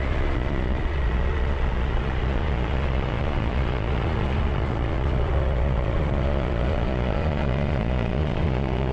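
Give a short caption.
Triumph Tiger 1200's three-cylinder engine running under way, with the wind and road noise of riding.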